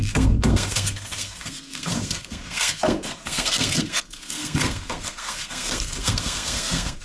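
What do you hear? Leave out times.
Rigid expanded-polystyrene foam insulation boards being pushed into place against a school bus's sheet-metal ceiling and ribs: scraping and rubbing of foam on metal, broken by irregular thunks and knocks.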